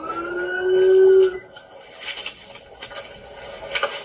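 Police car siren on body-camera audio, switching from a fast yelp to one rising, then held wail that cuts off about one and a half seconds in. After it come scattered clicks and noise.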